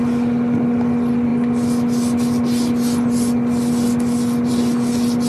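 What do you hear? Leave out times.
Water-dipped chalk pastels scratching across paper in many quick strokes, two sticks drawing at once.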